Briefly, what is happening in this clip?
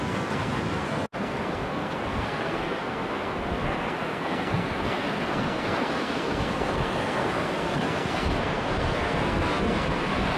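Rushing whitewater of a river rapid, a steady rush of churning water.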